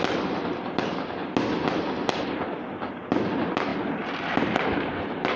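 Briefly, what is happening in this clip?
Aerial fireworks bursting in a dense, continuous barrage of overlapping bangs and crackling, with no pause.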